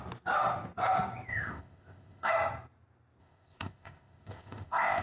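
A dog barking, five loud barks spaced unevenly over the few seconds, with a gap of about two seconds before the last.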